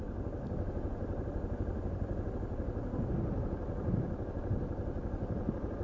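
Yamaha Serow 250's single-cylinder engine running steadily at low revs in slow traffic, a low rumble with no revving.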